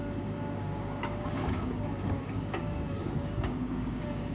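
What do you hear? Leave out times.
JCB 3DX backhoe loader's diesel engine running steadily with a steady whine on top as the backhoe bucket digs into soil and stones.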